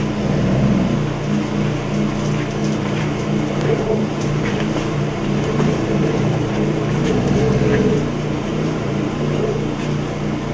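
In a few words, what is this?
dog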